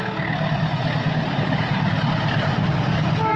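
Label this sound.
train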